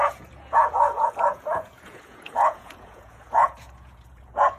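Dog barking: one bark, then a quick run of five, then three single barks about a second apart.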